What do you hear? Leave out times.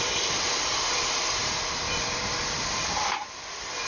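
Frisco 1630, a 2-8-0 steam locomotive, working hard under a heavy train, heard from the tender: running gear and rail noise with a loud steady hiss of steam.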